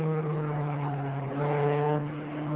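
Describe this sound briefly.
Lotus Exige engine heard from inside the cabin on a track lap.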